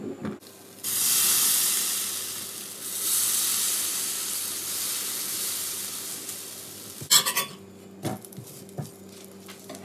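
Dosa batter sizzling as it hits a hot flat iron tawa and is spread with a steel ladle: the hiss starts suddenly, swells again a couple of seconds later, then fades. Near the end come a few sharp clinks of steel utensils.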